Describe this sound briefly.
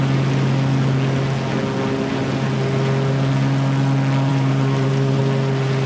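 Pitts Special biplane's piston engine and propeller running steadily, a constant-pitched drone with no change in power.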